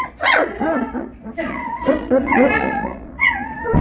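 Doberman puppies crying with a run of short high-pitched whines and yips, with a dull thump near the end.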